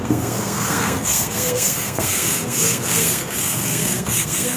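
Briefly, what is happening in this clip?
A cloth wiped hard back and forth across a chalkboard, erasing it.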